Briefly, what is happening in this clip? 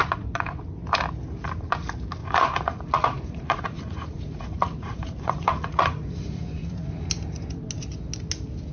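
Gloved hands working on motorcycle parts, giving irregular clusters of short sharp clicks and taps of tools and metal parts being handled, over a faint steady low hum.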